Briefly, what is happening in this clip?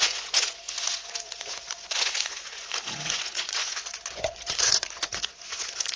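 Clear plastic packaging crinkling as it is handled, in uneven bursts of rustling.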